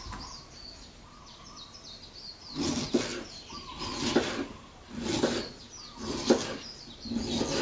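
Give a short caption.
Birds chirping.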